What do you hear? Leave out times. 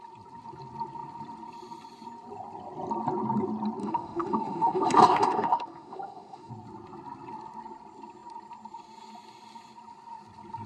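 Underwater recording of scuba divers' exhaled regulator bubbles: soft gurgling and hissing over a steady hum.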